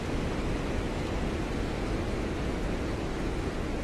stormy afternoon, squeaking tree, some rain
the city, the country & me: january 2, 2015
Bad Freienwalde (Oder), Germany, January 2015